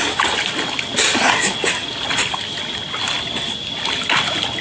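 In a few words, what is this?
water splash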